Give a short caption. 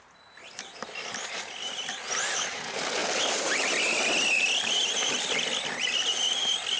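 Arrma Senton 3S BLX RC short course truck driving hard, its brushless motor and drivetrain whining up and down in pitch with the throttle, over a rough noise of tyres on wet gravel and mud.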